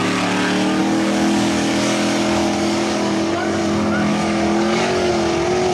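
Small-block pickup engine run hard at high revs through a mud pit, a loud, steady drone whose pitch wavers slightly as the truck ploughs through the water.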